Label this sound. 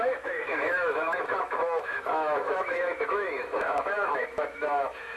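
radio voice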